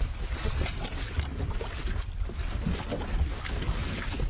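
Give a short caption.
Boat at sea: a steady low rumble with wind on the microphone and scattered knocks.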